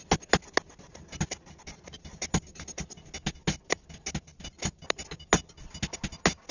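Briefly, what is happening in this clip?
Hand hammers striking red-hot steel on an anvil while forging an aruval billhook blade.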